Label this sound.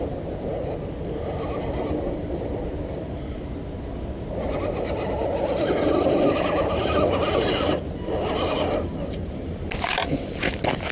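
RC truck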